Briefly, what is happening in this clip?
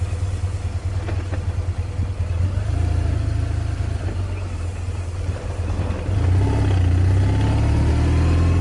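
2005 BMW R1200GS's flat-twin boxer engine running under way on a gravel road.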